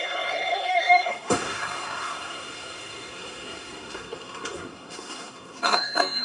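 A train's door-closing buzzer sounds steadily for about a second and a half. The doors then shut with a sudden thud and a fading hiss of air. About four seconds later there is a second short burst of clicks and tones, over the standing train's low steady hum.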